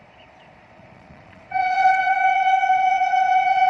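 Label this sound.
train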